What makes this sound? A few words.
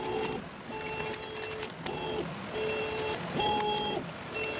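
CNC router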